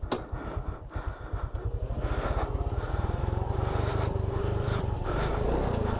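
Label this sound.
motorcycle engine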